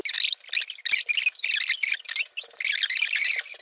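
Hard pencil scratching across watercolour paper in many quick, short strokes, sped up in fast motion.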